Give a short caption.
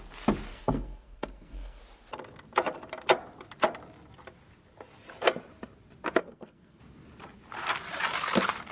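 Camping gear being handled and set up: a string of separate clicks, knocks and clatter.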